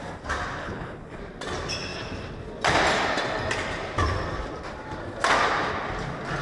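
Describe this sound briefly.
Badminton racket strokes on a shuttlecock during a rally: sharp cracks that echo through the large hall.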